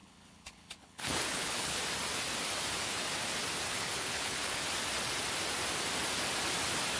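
Small aerospike rocket engine firing: two short clicks, then a steady, even rushing hiss of exhaust from about a second in.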